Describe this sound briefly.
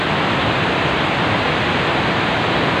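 Fast-flowing muddy river water rushing with a steady, even noise.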